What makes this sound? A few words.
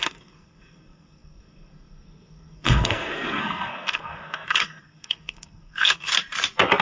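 rifle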